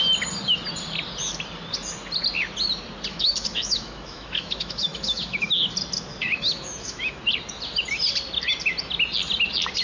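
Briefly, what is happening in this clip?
Dawn-chorus-like mix of many songbirds singing at once, with overlapping quick chirps, trills and whistles all through, over a faint low background hum.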